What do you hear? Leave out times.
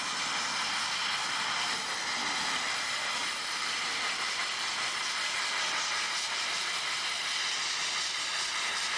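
Mount Washington Cog Railway steam locomotive No. 4 'Chocorua' hissing steam steadily as it passes.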